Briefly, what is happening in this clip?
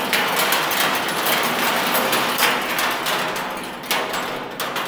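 Motor-driven kinetic sound sculpture: spoons on wires clattering and rattling against a steel oil drum in a dense, continuous metallic racket.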